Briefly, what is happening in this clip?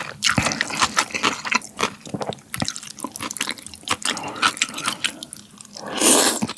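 Close-miked eating of cold raw-fish soup with noodles.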